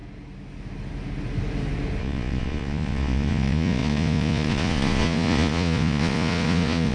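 2005 Chrysler 300's 5.7-litre Hemi V8 idling, then revved up to about 3,000 rpm, the pitch rising and starting to drop back near the end. Heard from inside the cabin.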